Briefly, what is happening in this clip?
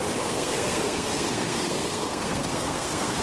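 Surf washing and foaming over dark rocks at the water's edge.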